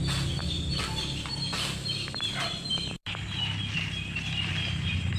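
Birds and insects chirping over a low steady rumble, with a few faint knocks of a long-handled garden tool chopping weeds from the soil. The sound drops out for an instant a little over two and a half seconds in.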